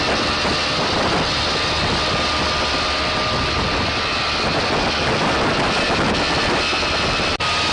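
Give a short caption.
Open tuk-tuk driving fast: a small engine running under heavy wind rush buffeting the microphone, loud and steady.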